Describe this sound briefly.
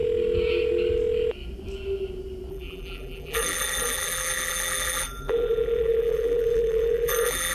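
Old-style telephone ringing.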